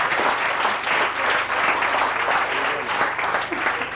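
Theatre audience applauding, dense clapping that tapers off near the end.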